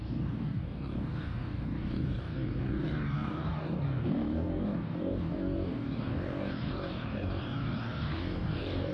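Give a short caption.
Dirt bike engine heard from on board while riding a motocross track, its pitch rising and falling as the rider revs through the throttle, with other dirt bikes running close by.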